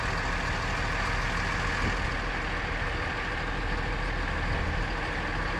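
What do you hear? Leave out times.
Class A motorhome's engine running steadily while it is manoeuvred into its campsite.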